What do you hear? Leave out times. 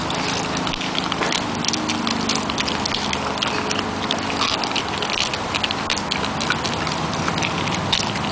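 Samoyed puppy chewing raw chicken ribs: an irregular run of sharp bony crunches and clicks.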